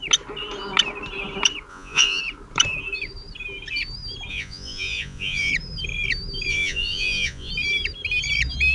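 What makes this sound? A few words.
kestrel chicks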